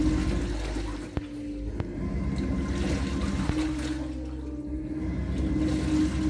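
Panasonic top-loading washing machine on its Delicate cycle, churning clothes through water: steady sloshing and swishing over a motor hum that swells and eases every few seconds as the wash action changes direction. A single short click about one and a half seconds in.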